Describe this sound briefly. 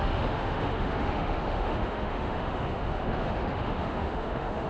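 Wind buffeting the microphone of a camera riding on a moving electric bicycle. It makes a loud, steady rushing rumble.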